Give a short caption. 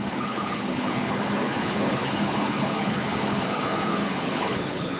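Jet engines of a taxiing Boeing 727 airliner.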